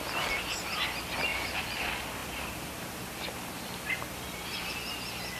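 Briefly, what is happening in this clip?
Songbirds chirping and trilling over a faint, steady outdoor background.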